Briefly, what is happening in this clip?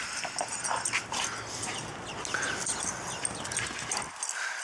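A Bouvier des Flandres running about on dirt and grass: scattered light clicks and scuffs of its movement over a steady outdoor hiss, with a few brief higher chirps.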